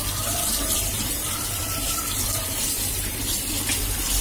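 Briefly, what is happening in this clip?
Tap water running steadily into a steel bowl of sprouted mung beans, rinsing them.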